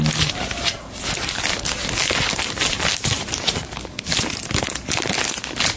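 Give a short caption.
Clear plastic bags holding plastic model-kit runners crinkling and rustling as they are handled, with irregular crackles throughout.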